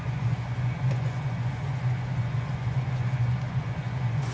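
Washing machine running in the background with a steady low hum.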